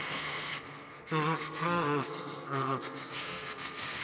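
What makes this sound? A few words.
static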